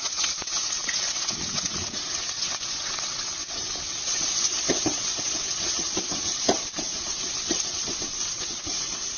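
Chopped onions and green chillies sizzling steadily in hot sesame oil in a steel pan, frying for sambar. A steel ladle stirs them, with a few short clinks against the pan around the middle.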